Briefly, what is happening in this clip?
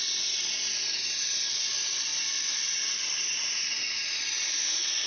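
Model train running along the layout track: a high mechanical whine from the locomotive's motor and gearing that falls slowly in pitch, with rattling wheel and gear noise.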